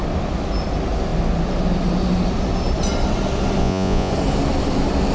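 MTR Light Rail car running along the track as a steady low rumble with a faint hum, with one faint clink about a third of the way in.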